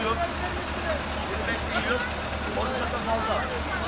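Several men talking over one another in a tense confrontation, over a steady low rumble.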